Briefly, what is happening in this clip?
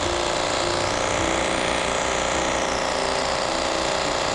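Meltec ML250 12-volt portable air compressor switching on and running steadily, pumping up a car tyre as its gauge pressure climbs.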